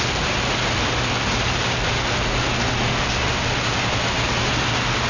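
Steady, even hiss with a low hum underneath, unchanging throughout, with no distinct events.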